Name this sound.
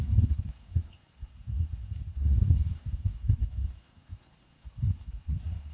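microphone noise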